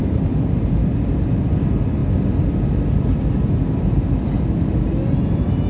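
Airliner cabin noise in flight, heard from inside the cabin: a steady low rumble of the engines and the air rushing past the fuselage.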